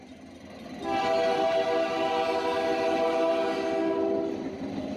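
A Quebec Gatineau Railway diesel locomotive's air horn sounding one long, steady blast for the level crossing, starting about a second in. As it stops near the end, the noise of the locomotive rolling over the crossing rises.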